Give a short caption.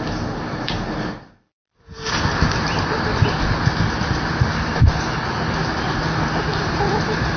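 Yard ambience where a small flock of brown hens scratch and peck through a pile of hay: faint bird sounds over a steady background hiss. There are a few short low thumps on the microphone.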